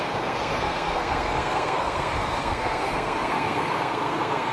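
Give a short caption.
Twin-engine jet airliners at takeoff power: the Rolls-Royce Trent XWB engines of a Qatar Airways Airbus A350 as it climbs away.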